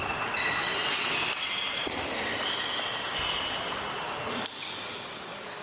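Table tennis play: a celluloid ball clicking off bats and table in a rally that ends in the first seconds, with further ball clicks from other tables. Throughout there are many short, high ringing pings and squeaks.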